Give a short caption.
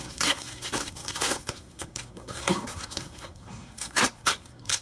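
Protective covering for a new radiator being torn and trimmed by hand: a run of short, sharp tearing and crinkling sounds with pauses between them.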